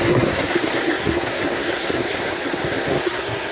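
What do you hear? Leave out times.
Wind buffeting the microphone over the steady wash of small surf breaking on a beach.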